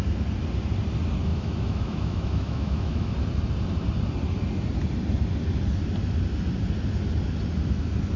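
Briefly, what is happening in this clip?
Steady low rumble inside an airliner's cabin, the engines and the air rushing past the fuselage heard from a window seat as the plane descends toward landing.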